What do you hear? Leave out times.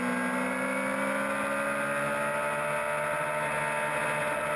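A 2006 Yamaha R6's 600 cc inline-four engine at full track speed, with its pitch climbing under throttle and dropping back at each upshift.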